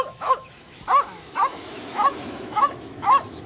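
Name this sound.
dog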